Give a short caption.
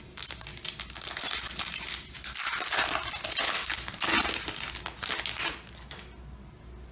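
Foil Yu-Gi-Oh! booster pack wrapper being torn open and crinkled by hand: faint rustling first.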